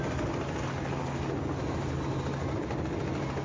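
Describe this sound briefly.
Small helicopter running on the ground: a steady drone of its engine and rotor.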